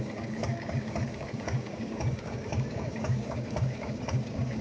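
Vintage bobbin braiding machine running, its carriers and gears clicking at a steady rhythm of about three a second, over the regular low thump of the old stationary engine that drives it.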